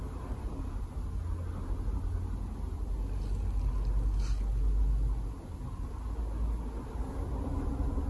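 Low, steady background rumble, swelling for a second or two around the middle.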